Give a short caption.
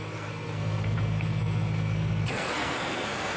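Compressed-air blow gun blowing out the cabin-filter housing: two long bursts of rushing air that start and stop abruptly.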